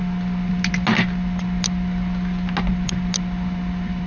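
A few scattered clicks of computer keys, about eight irregular taps with one louder knock about a second in, over a steady low hum.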